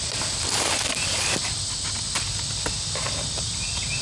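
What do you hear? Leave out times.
Mora Scandi-grind carbon-steel knife shaving feather-stick curls off a dead standing tree: irregular short scrapes and sharp cracks of wood, with a couple of longer scraping strokes, over a steady insect buzz.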